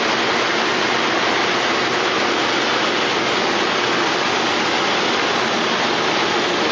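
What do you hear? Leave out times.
Steady rushing churn of the steamboat Natchez's sternwheel beating the river and its engine room running.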